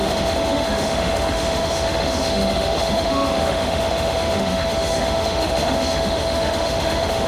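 British Rail Class 67 diesel locomotive, with its two-stroke V12 EMD engine, idling while standing at the platform: a steady engine drone with a constant whine running over it.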